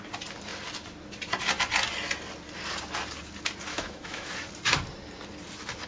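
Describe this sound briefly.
Knife slicing through crisp, pan-fried gözleme (layered yufka pastry) on a wooden cutting board, the crust crackling and crunching in irregular clicks.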